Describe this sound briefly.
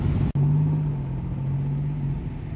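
Tuk-tuk engine running while riding in traffic, heard from the open passenger cab; its note rises and falls over and over as the vehicle speeds up and slows, over general road noise.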